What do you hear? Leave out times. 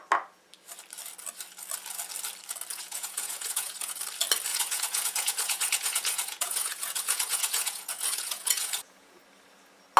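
Wire balloon whisk beating thick cream cheese and sugar in a glass bowl.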